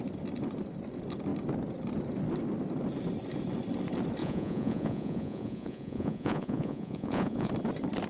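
Bicycle rolling over rough asphalt, heard from a camera riding on the bike: a loud low rumble of tyres and buffeting, with a few sharp rattling knocks from bumps in the second half.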